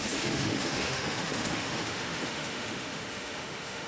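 Heavy rain falling, a steady, even hiss.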